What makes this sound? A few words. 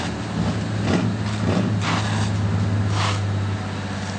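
fire engine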